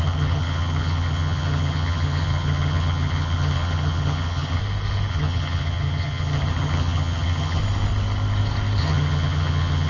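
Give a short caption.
ATV (quad bike) engine running while riding along a road.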